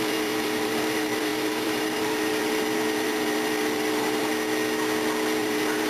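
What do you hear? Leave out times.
Vacuum cleaner running steadily with its hose and nozzle held in the air, a constant, unchanging motor hum.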